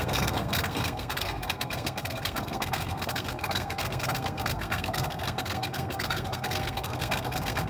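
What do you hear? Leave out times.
Twin Volkswagen four-cylinder engines, coupled at the crankshaft and staggered to fire every 90 degrees like a V8, running steadily through short open exhaust pipes.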